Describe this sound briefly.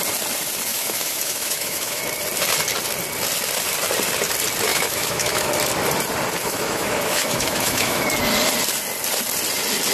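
Handheld vacuum cleaner running with a steady motor whine and rush of air, sucking up confetti and small bits of debris from a rug. Many short clicks and rattles come through as the pieces are pulled up the nozzle.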